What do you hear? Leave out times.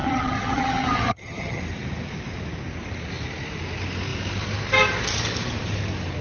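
An emergency vehicle's siren wailing in slow up-and-down sweeps over steady street traffic.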